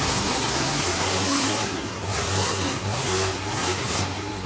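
Several monster truck engines running loudly, revving and easing off as one truck drives up onto a row of crushed cars.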